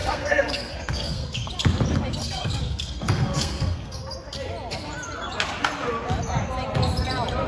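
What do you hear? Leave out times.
Basketball being dribbled on a hardwood gym floor: repeated low thumps in a large gym, under a steady run of indistinct voices from players and spectators.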